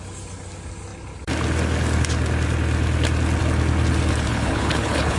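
A heavy vehicle's engine idling in a low steady hum, jumping abruptly louder about one and a half seconds in, with scattered sharp pops and crackles from a car burning.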